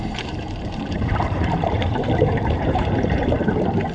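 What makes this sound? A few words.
water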